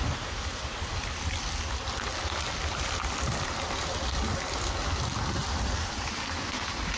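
Wind buffeting the microphone on a moving 1946 Shelby bicycle, with tyre hiss on the pavement and scattered light ticks and rattles from the bike as it rolls over the cracks.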